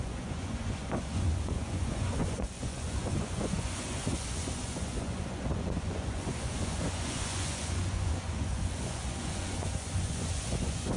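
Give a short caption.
Storm at sea heard from aboard a vessel.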